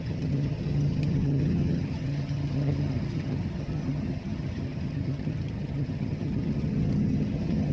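Car engine and road noise heard from inside the cabin in slow traffic: a steady low rumble, with a deeper pitched engine note swelling twice, about a second in and again near the end.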